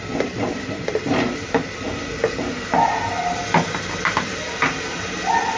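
Spatula scraping and tapping fried potato and carrot pieces off a plate into a hot aluminium pressure cooker, with irregular knocks as the pieces drop in and some sizzling.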